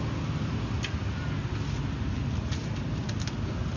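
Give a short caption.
Steady low rumble of road traffic, with scattered short clicks and rustles as fried snacks are bagged in paper and plastic bags.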